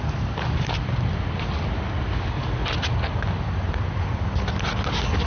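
Footsteps crunching on gravel, a few scattered steps, over a steady low hum.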